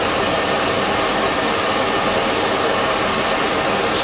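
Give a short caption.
Kitchen range-hood extractor fan running with a loud, steady rush.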